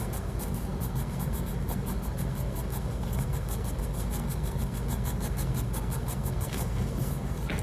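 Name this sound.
pencil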